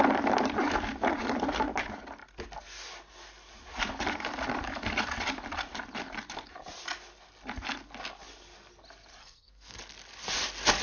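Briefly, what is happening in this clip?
Chef's knives chopping onion on a wooden cutting board. A few single strokes.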